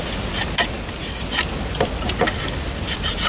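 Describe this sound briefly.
Thin bamboo strips being scraped and whittled with a knife: irregular short scrapes with small clicks and taps as the strips are handled, over a low steady hum.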